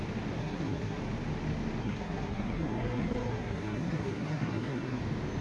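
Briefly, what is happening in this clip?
Heavy truck's diesel engine running steadily.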